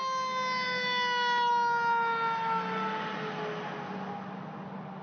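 Fire engine siren winding down, its pitch sliding slowly lower as it fades over about four seconds, right after a short multi-tone horn blast that cuts off at the start.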